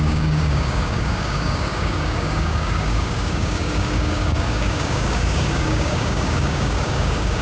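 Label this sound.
bus engine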